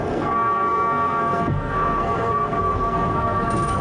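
A Schwarzkopf steel roller coaster train rumbling as it moves through the station. A steady high tone is held over the rumble, with a single knock about one and a half seconds in.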